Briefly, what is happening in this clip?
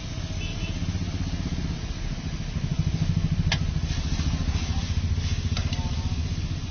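Chicken lollipops frying in an iron kadai on a gas burner, with a low, fluttering rumble underneath and light sizzling.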